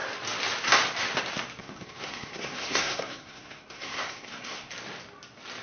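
Plastic courier mailer bag being torn open and crinkled by hand, with louder rips about a second in and about three seconds in.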